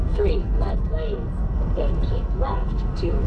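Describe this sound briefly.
Semi truck's steady low engine and road rumble, heard from inside the cab while driving on the highway, with a person talking over it.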